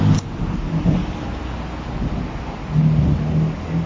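Road traffic: a vehicle engine running as a low hum that swells about three seconds in. A short click comes about half a second in.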